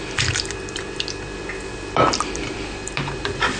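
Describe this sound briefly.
A spatula scraping and clicking against a ceramic baking dish while cheesy pasta bake is served out.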